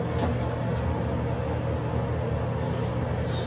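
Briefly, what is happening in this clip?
A steady low mechanical hum runs throughout.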